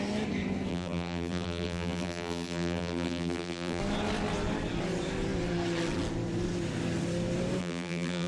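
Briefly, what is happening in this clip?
Several racing cars' engines running and revving together, their pitch rising and falling with the throttle.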